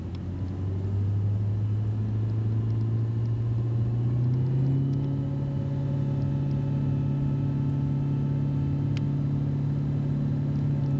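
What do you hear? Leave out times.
Audi R8 engine through an Armytrix F1 aftermarket exhaust, heard from inside the cabin, running at low revs while the car crawls along.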